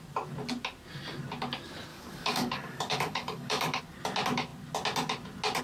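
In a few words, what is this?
clicks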